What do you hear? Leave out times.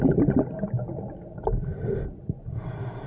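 A scuba diver breathing through a regulator underwater.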